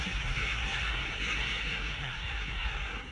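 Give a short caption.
Wind rushing over a GoPro's microphone in paragliding flight.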